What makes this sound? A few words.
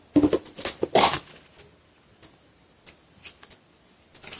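handling noise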